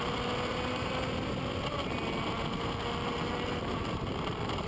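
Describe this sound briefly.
Kreidler Van Veen two-stroke racing motorcycle at full throttle, its high engine note climbing slowly through each gear and dropping back a few times at the shifts, under heavy wind rush on the camera.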